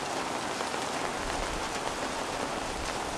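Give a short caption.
Heavy rain falling steadily.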